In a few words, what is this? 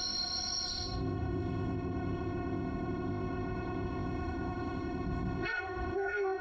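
train horn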